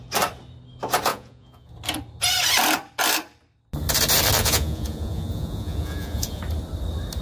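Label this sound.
power drill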